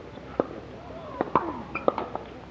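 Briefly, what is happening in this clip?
Pickleball paddles popping against the plastic ball, a dozen or so sharp hits at irregular intervals, over faint background voices.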